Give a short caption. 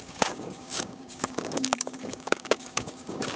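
Long-handled snow brush sweeping and pushing snow off a pickup truck's bed and tailgate: irregular scraping strokes and crunching of snow, with a faint steady low hum underneath.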